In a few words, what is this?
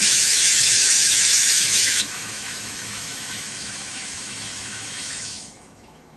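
faucet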